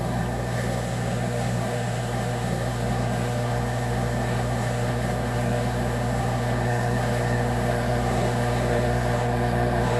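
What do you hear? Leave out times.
Hot air rework station running while it heats the connector: a steady electrical hum made of a stack of even tones, growing slowly a little louder.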